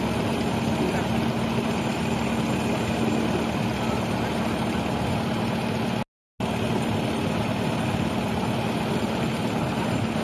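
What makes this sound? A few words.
boat engine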